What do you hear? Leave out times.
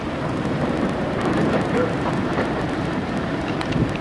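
Steady outdoor rumble and hiss on a camcorder microphone.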